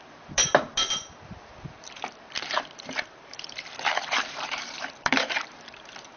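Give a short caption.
A spoon stirring raw chicken pieces into green curry paste and oil in a bowl, making a run of irregular wet squelching and scraping strokes.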